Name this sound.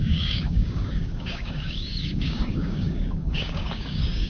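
bird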